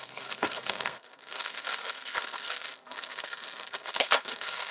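Crinkling and rustling of a plastic wrapper and mesh net being handled and cut open with scissors, with small snips and clicks, to free a squishy stretch ball.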